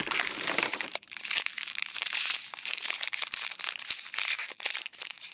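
Plastic blister packaging of a Disney Doorables toy multi-pack crinkling and crackling under the fingers as a compartment is pried open, in a busy, irregular run of small snaps and clicks.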